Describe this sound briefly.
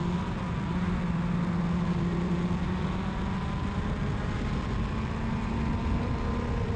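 IAME KA100 two-stroke kart engine running on track, its pitch rising on acceleration and falling as it slows for corners.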